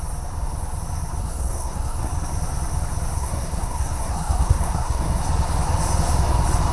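Diesel locomotive engine droning from down the line as the train approaches, a low rumble growing slowly louder.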